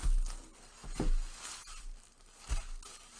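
Plastic shrink-wrap being torn and crinkled off a sealed trading-card box, in three rustling bursts: at the start, about a second in, and near three seconds in, then fading.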